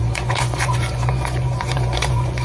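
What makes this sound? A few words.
plastic bag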